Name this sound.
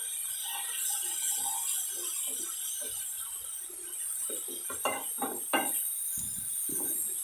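spatula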